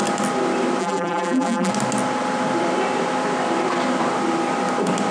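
Computer keyboard typing in three short bursts of a few quick keystrokes each, over a steady background hiss with a faint hum.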